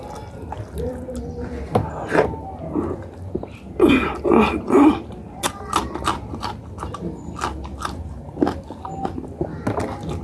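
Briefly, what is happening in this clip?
Close-miked mouth sounds of eating: chewing and crunching at irregular intervals.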